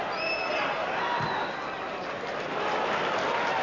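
Steady murmur of a large football stadium crowd heard through a TV broadcast during open play, with a brief high whistle about half a second in.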